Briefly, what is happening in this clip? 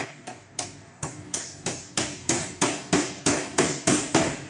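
Small hammer tapping along the wooden frame strip of a door while a mirror glass pane is fitted.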